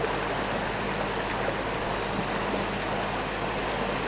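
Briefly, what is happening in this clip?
Steady rush of flowing stream water around a wading angler.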